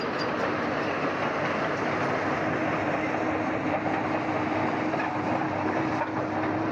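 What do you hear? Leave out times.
Komatsu PC200 hydraulic excavator's diesel engine running steadily with a steady hum, along with scattered clanks.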